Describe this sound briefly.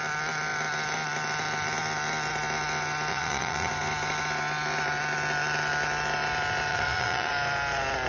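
Kyosho KE21 .21 nitro engine in a 1/8-scale buggy running at high revs as the car drives on the road. It holds a steady high pitch for long stretches.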